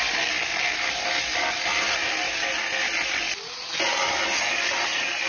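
A $15 angle grinder cutting into a chrome-plated steel bumper, giving a steady, loud grinding noise. About three and a half seconds in it drops away for half a second, then bites in again.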